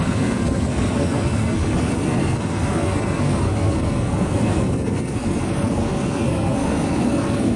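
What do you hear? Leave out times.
Diesel passenger train running, heard at an open carriage window: a steady rumble of wheels and engine mixed with wind.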